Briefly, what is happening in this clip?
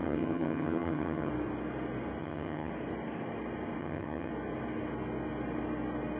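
Engine of working machinery running steadily at a constant level.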